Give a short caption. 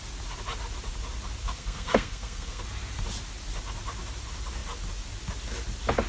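Pilot Custom 823 fountain pen with a medium nib writing on 90 gsm Rhodia paper: soft nib scratching with scattered light ticks as strokes start and lift, over a steady low hum.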